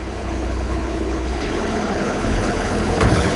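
Steady low hum and rumble of an underground car park, slowly growing louder, with a single knock about two and a half seconds in as a swing door to the lift lobby is pushed open.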